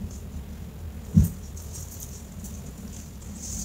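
Mostly quiet: faint rustling of a cloth rubbing a small dog's paws, with one soft thump about one and a half seconds in.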